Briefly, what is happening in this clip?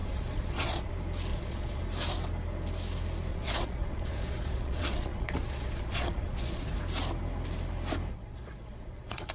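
Hands pressing and kneading slime.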